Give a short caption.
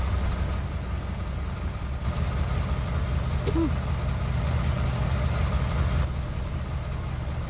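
Motor vehicle engine idling, a steady low rumble with a faint hum.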